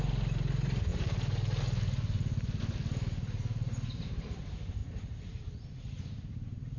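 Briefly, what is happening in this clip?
Outdoor ambience led by a steady, high-pitched insect drone.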